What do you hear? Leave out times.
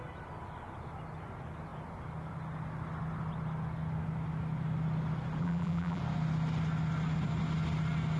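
A long freight train hauled by four CSR class diesel locomotives approaching and passing.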